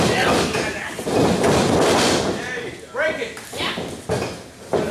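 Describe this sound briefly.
Wrestlers landing on a wrestling ring's mat with several heavy slams and thuds, among shouting voices.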